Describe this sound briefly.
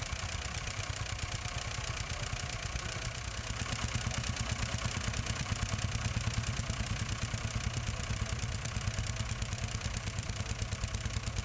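Engines of a vintage Poclain hydraulic excavator and a tractor running steadily with a fast, even beat.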